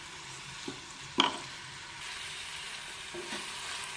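Chopped onions and tomatoes frying with a steady sizzle in a steel pan while a wooden spatula stirs and scrapes them. One sharp knock of the spatula against the pan comes about one and a half seconds in.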